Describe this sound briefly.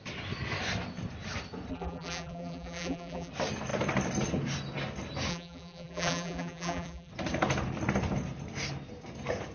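Labrador retriever in a fit of excitement, whining and barking, among many sharp clicks and rattles.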